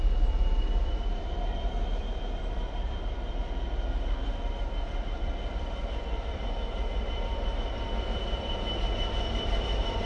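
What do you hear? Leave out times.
Class 66 diesel locomotive's two-stroke EMD engine running as it hauls a container freight train slowly past, over a continuous low rumble of rolling wheels and a steady high squeal from the wheels on the rails.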